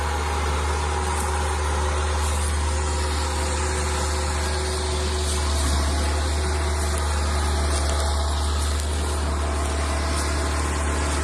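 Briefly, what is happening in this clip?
Forestry forwarder's diesel engine running steadily, with only slight shifts in its note.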